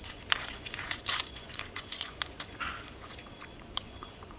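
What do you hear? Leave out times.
A small dog chewing dry kibble from a bowl: irregular crisp crunches as the pellets break between its teeth.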